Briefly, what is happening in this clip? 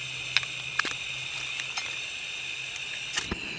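Gas hissing steadily from a hose-fed camp stove burner.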